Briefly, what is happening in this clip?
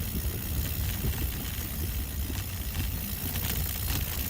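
Wind buffeting the microphone of a camera on a mountain bike being ridden, a steady low rumble with light ticks and rattles from the bike.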